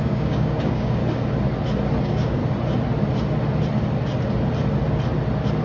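Black pen scratching on paper in short back-and-forth strokes, filling in small squares of a drawing, over a steady low hum.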